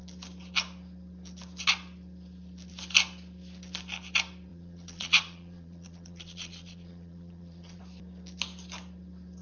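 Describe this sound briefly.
Plastic sausage packaging crinkling and tearing as it is pulled open.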